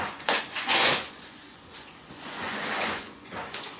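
Cardboard flaps of a large flat shipping box being pulled back and shoved aside, giving a few short rustling, scraping bursts, the loudest about a second in.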